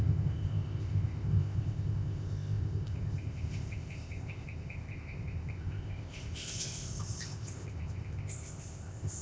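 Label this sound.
bird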